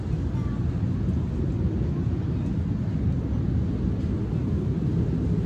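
Steady low rumble of wind buffeting an outdoor microphone, with no distinct events.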